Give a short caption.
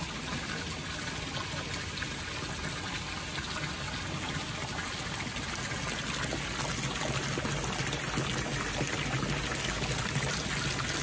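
Steady splashing of water from fountain jets and stone spouts pouring into a pond.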